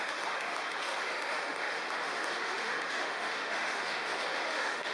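Steady din of a big table tennis hall: many balls clicking on tables and bats at once, merging into an even crackle much like applause. One sharper knock comes near the end.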